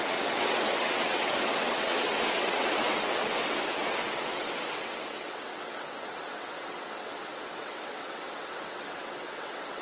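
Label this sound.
waterfall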